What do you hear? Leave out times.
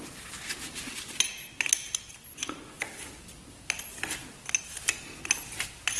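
Metal hand tools clinking and clicking against metal: a string of irregular light clinks.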